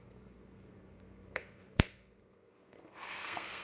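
Two sharp plastic clicks about half a second apart, the second the louder, made by fingernails picking the protective plastic wrap off the hard caps of acrylic paint squeeze bottles. A short hiss follows near the end.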